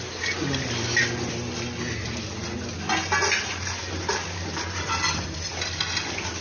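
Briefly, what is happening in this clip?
Grain being poured, heaped and swept by hand on several metal mandala offering plates at once: a steady rustling hiss of sliding grain, broken by frequent sharp metallic clinks of the plates and rings.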